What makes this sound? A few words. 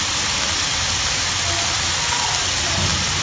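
stir-frying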